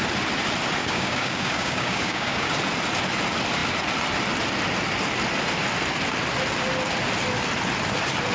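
Steady rain shower falling on garden trees and surfaces, an even patter without a break.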